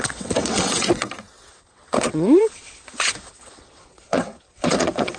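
Clicks and clatter of a pickup's under-seat storage drawer being unlatched and slid open and a fillet knife being pulled out among the gear, with several sharp knocks in the second half.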